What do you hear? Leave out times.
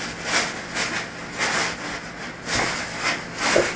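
Plastic wrap crinkling and a foam packing tray rustling as a wrapped part is handled and lifted out, in a string of short irregular rustles.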